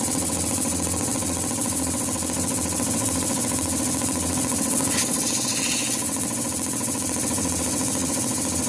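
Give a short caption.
Blackridge 2.5 HP belt-drive air compressor running steadily on its first start, capacitor-start electric motor driving the pump.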